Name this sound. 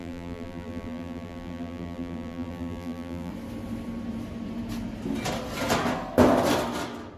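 hammer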